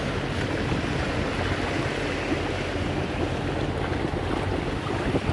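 Steady rush of water along the hull of a sailboat under way, with some wind.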